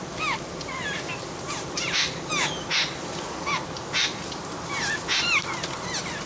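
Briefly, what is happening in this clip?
Birds calling.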